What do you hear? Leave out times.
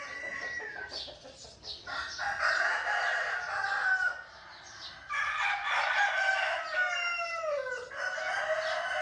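Vietnamese gà tre bantam roosters crowing again and again, long crows following one another with shorter calls between.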